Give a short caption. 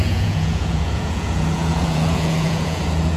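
A BR 642 Desiro Classic diesel multiple unit runs past with its underfloor diesel engines droning steadily.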